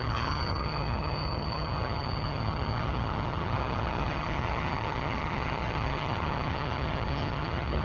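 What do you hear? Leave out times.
City traffic noise heard while riding through it, with heavy wind rumble on the microphone from the rider's movement.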